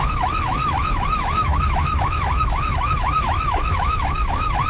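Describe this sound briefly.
Emergency vehicle siren on a fast yelp.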